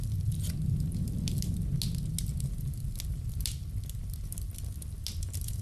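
Wood fire crackling in a fireplace, with irregular sharp pops and snaps over a steady low rumble.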